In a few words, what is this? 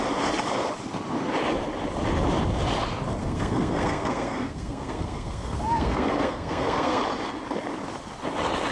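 snowboard wind noise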